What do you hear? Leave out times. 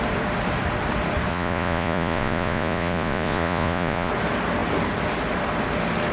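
Small birds chirping.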